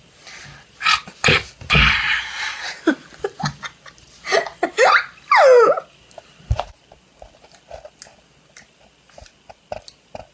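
A girl's wordless vocal noises: short breathy sounds and laughs, and a squeal that falls steeply in pitch about five and a half seconds in, followed by a few small scattered sounds.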